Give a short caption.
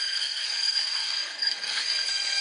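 Band saw running with a steady high whine as a thin sheet is fed through the blade.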